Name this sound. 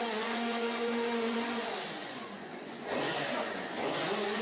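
chainsaw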